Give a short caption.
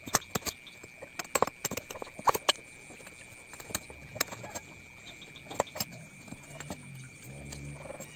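Large chopping knife knocking and prying at a coconut's hard shell on a wooden chopping block, working the shell loose from the meat: irregular sharp hollow knocks, some in quick runs. A thin steady high tone runs underneath.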